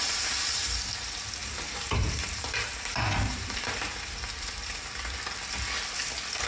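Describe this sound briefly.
Pieces of branzino fish sizzling as they shallow-fry in hot oil in a frying pan, with a few sharp clicks of a spatula turning them against the pan.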